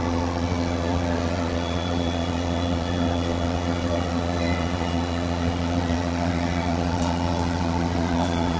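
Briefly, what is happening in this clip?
Diesel engine of a truck-mounted mobile crane running steadily under load while the hook block is winched up the telescopic boom.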